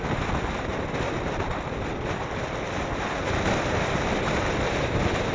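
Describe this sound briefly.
Wind rushing over a bonnet-mounted camera's microphone as a car drives on a dirt track, with a low road and engine rumble underneath.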